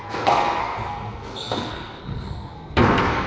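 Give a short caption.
A squash ball being struck by rackets and hitting the court walls: about four sharp cracks.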